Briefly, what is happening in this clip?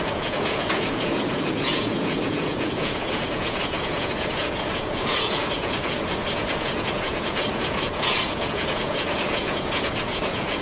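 Steady running sound of a 1925 La Meuse-built steam locomotive heard from its cab.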